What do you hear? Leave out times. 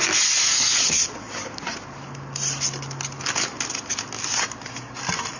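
Clear plastic bag crinkling and rustling as a DVD drive is handled and unwrapped from it, in irregular bursts.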